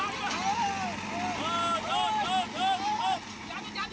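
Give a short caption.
Diesel tractor engine running steadily under load.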